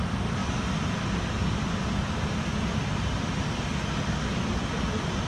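Steady, muffled rumble of a Japan Airlines Boeing 737-800's turbofan engines at taxi idle, heard through terminal window glass.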